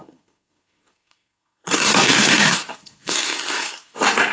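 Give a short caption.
A deck of tarot cards being shuffled by hand: four bursts of card noise with short pauses between.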